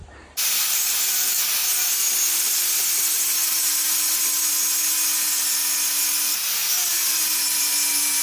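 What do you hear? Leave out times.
Electric angle grinder with a cut-off disc grinding into a steel shaft clamped in a vise.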